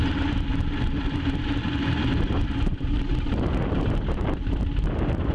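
Motorboat engine running steadily under way, a constant hum, with heavy wind buffeting on the microphone.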